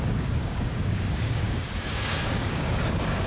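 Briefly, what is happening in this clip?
Jet airliner landing: engines running on final approach.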